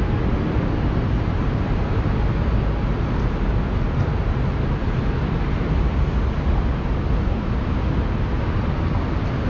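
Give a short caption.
Steady low rumbling airport ambience.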